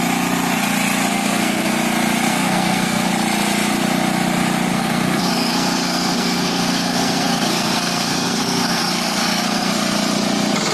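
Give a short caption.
Breckner Germany mini excavator's single-cylinder air-cooled engine running steadily.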